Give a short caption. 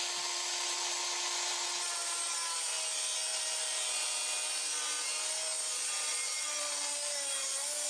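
Air-operated muffler cut-off tool with a small reinforced abrasive disc cutting thin sheet steel: a steady high whine from the air motor over the hiss and grinding of the disc.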